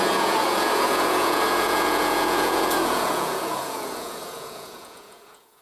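A c1966 Hoover Convertible 1060 upright vacuum cleaner running, then switched off with a click about three seconds in. Its motor and fan wind down, falling in pitch and fading to silence over the next few seconds.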